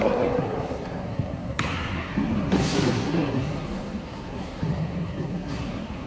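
Soft footsteps on a wooden gym floor, then a sharp knock about one and a half seconds in and a few soft thuds with a brief rustle, as hands, knees and head go down on a gymnastics mat and she kicks up into a headstand.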